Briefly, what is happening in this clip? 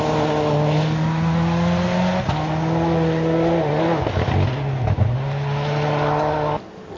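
Rally cars driven hard on a gravel stage, one after another: engines revving up and dropping back through gear changes.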